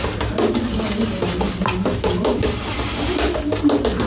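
Turn N Shave shaving brush working a lather of shaving soap on the face: a run of irregular soft clicks and squishes from the bristles, over a low steady background hum.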